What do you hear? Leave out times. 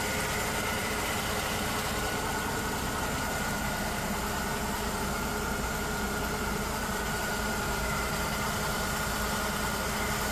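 Mercedes-Benz M272 V6 engine idling steadily, heard from underneath the car.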